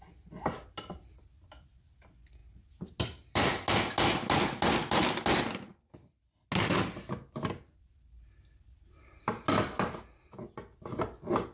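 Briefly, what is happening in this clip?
A hammer striking a brass punch to drive a part out, the work resting on a bench block. Light handling clicks come first.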